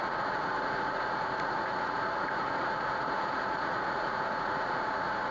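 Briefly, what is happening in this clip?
Steady background hiss with a thin, constant high-pitched hum running through it, unchanging throughout: the noise floor of the recording setup, with no other clear sound.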